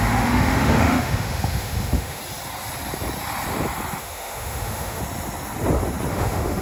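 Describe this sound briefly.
Freightliner semi truck's diesel engine idling steadily.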